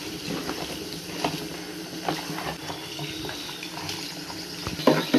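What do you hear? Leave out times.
Kitchen tap running into a plastic colander of cut pumpkin cubes while hands rub and rinse them, the pieces knocking lightly against each other and the bowl.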